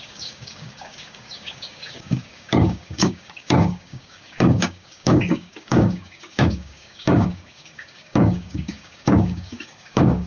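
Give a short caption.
Wood being chopped with a machete.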